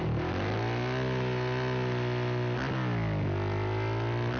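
Bajaj Pulsar 180 single-cylinder four-stroke engine revved through an aftermarket Akrapovic-branded slip-on silencer, loud. The engine climbs from idle and holds high, the revs fall and rise again about three seconds in, and once more near the end.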